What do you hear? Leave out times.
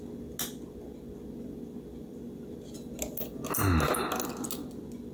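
Precision screwdriver working a small screw in a Polaroid SX-70's metal body.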